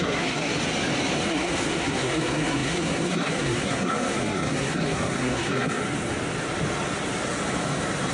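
Passenger coaches of a passing train rolling by at close range, a steady rumble with the wheels clattering over the rail joints.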